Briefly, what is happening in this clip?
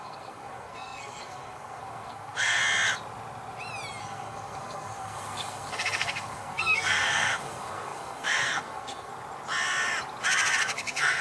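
Crows cawing over and over.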